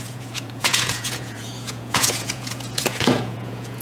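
Tarot deck being shuffled and handled, quiet, with a few light card snaps about a second apart.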